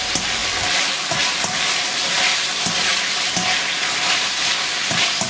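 Beef pieces in chili sauce sizzling steadily in hot oil in a wok while a spatula stirs them, with an occasional light tap or scrape of the spatula against the pan.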